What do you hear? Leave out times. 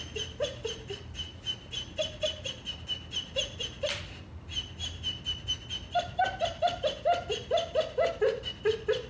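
Bernese mountain dog puppy whining in runs of quick, high whimpers, each run sliding down in pitch, in three bouts with quieter gaps between. The pup is whimpering while recovering from surgery in a cone.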